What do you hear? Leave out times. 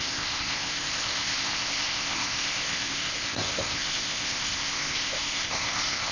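Flour-dredged chicken thighs sizzling steadily as they sear in hot olive oil in a cast iron skillet.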